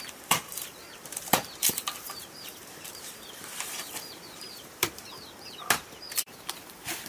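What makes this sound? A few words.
wood chopping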